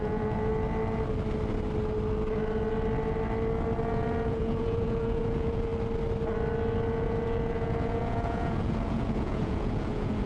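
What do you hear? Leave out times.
Kawasaki ZX-10R inline-four engine at highway speed, heard from the rider's seat with heavy wind noise.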